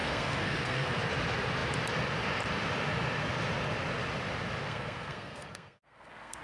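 Distant freight train rolling past, a steady noise of its wagons that slowly fades and cuts off about five and a half seconds in.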